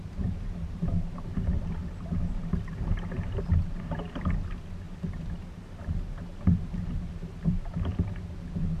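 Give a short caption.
Fishing kayak under way on the water: a low, uneven rumble with a few short knocks, picked up by a camera mounted on the kayak.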